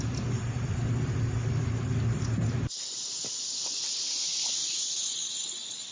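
A low rumbling noise for about three seconds, then a steady high hiss of steam jetting from the lid valve of a pot cooking over a wood fire, fading near the end: pressure being let off the pot.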